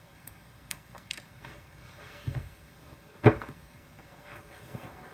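Small taps and clicks of an iPad in a folio case being handled, then a low double knock and, a second later, one sharper thud as the cased tablet is laid flat on the desk.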